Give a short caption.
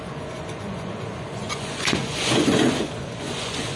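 Small metal screws clinking and knocking as they are handled against a washing machine motor's steel housing: a few separate taps and rattles.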